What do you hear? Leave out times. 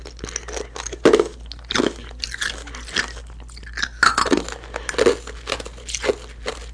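Close-miked chewing and wet mouth sounds of a child eating cream pasta.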